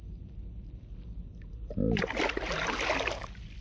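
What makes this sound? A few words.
fish splash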